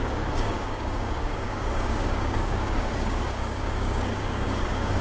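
Wind buffeting the microphone over the steady running of a motorcycle riding along a road, a loud, unsteady low rumble with road and traffic hiss above it.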